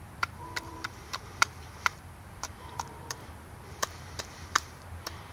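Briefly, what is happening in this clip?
A hen pecking feed from a hand-held red plastic cup.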